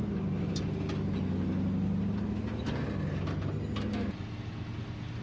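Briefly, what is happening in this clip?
Off-road truck engine working slowly over rock, its revs rising and falling again and again under varying load, with scattered clicks and knocks.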